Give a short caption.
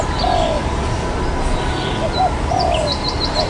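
Spotted dove cooing.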